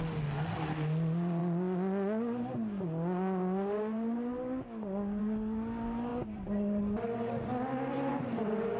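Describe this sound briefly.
Peugeot 205 T16 Evo2 Group B rally car's turbocharged four-cylinder engine driven hard, the revs climbing and dropping again and again through gear changes and lifts. The sound jumps abruptly a few times where separate clips are cut together.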